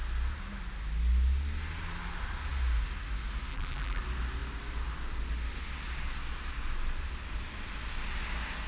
innere kanalstrasse stadtauswärts - nach köln nord - fahrt bis an ampel neusserstrasse - nachmittags - parallel stadtauswärts fahrende fahrzeuge - streckenaufnahme teil 06
soundmap nrw: social ambiences/ listen to the people - in & outdoor nearfield recordings